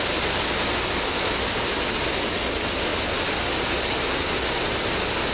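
Water pouring over a dam's spillway gates: a steady, unbroken rushing noise.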